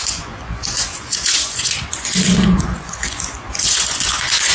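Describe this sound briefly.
Close handling noise: scattered clicks, taps and rustles from a plastic tub of cotton swabs and the swabs being handled while a baby macaque's ears are cleaned.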